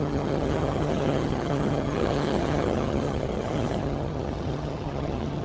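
Sea surf washing steadily on the shore, with wind buffeting the microphone.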